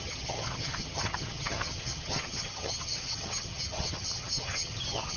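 Insects chirring steadily in a fast, even pulse, with footsteps crunching on a gravel path. A bird gives a few short, high chirps near the end.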